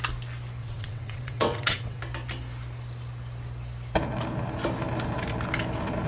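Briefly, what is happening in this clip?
Sharp metallic clicks and clinks as a gas furnace pilot burner is lit.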